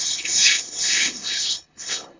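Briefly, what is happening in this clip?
Hand sanding paint off a vintage bicycle pump's metal barrel: runs of quick scratchy back-and-forth strokes, broken by three sharp knocks as the tube is handled.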